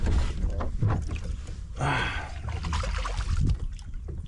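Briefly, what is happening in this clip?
Steady low wind rumble on the microphone, with scattered knocks and small water sounds while an angler in a kayak reels in a hooked snook.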